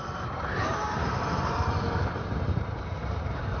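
Wind rumbling over the microphone as a 72-volt Sur-Ron electric dirt bike with an upgraded motor accelerates hard, with a faint motor whine rising in pitch.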